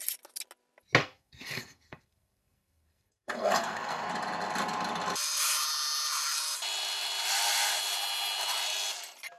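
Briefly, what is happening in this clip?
Small metal parts clicking and tapping as washers and wing nuts are fitted by hand onto bolts through a wooden arm.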